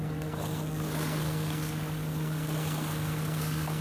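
Small waves washing onto a sandy lakeshore over a steady low hum.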